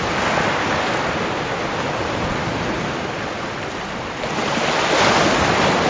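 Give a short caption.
Ocean surf washing onto a beach.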